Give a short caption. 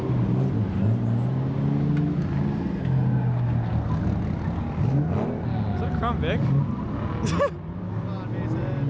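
Drift car engine revving up and down over and over.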